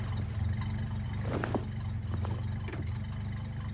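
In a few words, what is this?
vehicle engine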